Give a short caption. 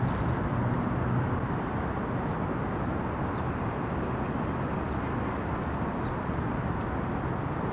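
Overhead cast of a long fishing rod.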